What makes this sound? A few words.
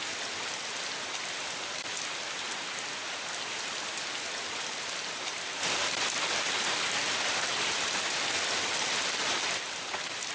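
rain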